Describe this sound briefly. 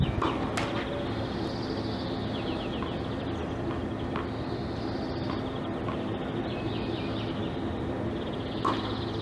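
Tennis balls being struck by rackets and bouncing on an outdoor hard court.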